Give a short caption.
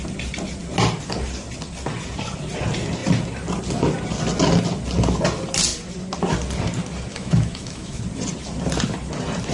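Scissors scraping and snipping through the packing tape on a cardboard parcel, in irregular sharp clicks, taps and scrapes.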